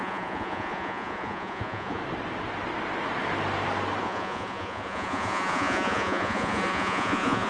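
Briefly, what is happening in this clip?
W-class tram running along a street track, with steady rolling and motor noise mixed with road traffic.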